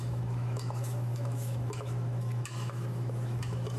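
Metal spoon stirring a wet batter in a stainless steel pot, scraping and clinking irregularly against the sides, over a steady low hum.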